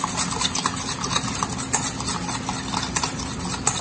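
Wire whisk beating an oil and lemon-juice salad dressing in a stainless steel bowl, its tines ticking and scraping rapidly and unevenly against the metal.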